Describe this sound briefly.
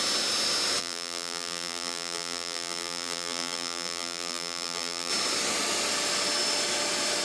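Vacuum cleaner running steadily: a constant whine over the rush of sucked air.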